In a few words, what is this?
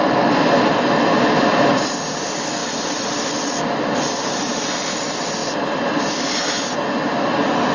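spray paint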